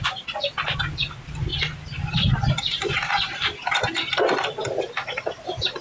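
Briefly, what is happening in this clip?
Scattered clicks and light knocks of hands handling a plastic radiator fan blade and its surroundings in an engine bay, with short calls in the background and a low rumble that comes and goes.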